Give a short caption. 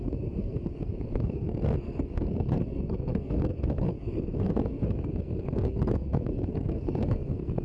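Steady low wind rumble on the microphone of a BMW K1600 GTL motorcycle riding at road speed, with the bike's inline-six engine running underneath.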